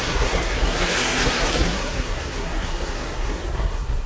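Wind blowing across open, flat ice and buffeting the microphone, a steady rush with a deep rumble underneath.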